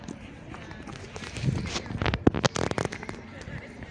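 Children's voices calling out while running on grass, loudest from about a second and a half to three seconds in, over a quiet outdoor background.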